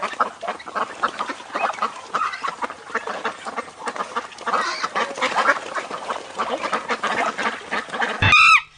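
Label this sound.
duck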